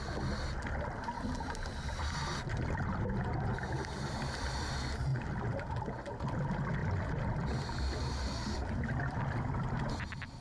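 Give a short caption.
Scuba diver breathing through a regulator underwater.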